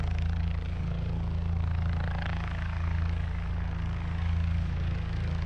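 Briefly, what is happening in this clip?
Helicopter sound: a steady, gently pulsing low hum of rotor and engine.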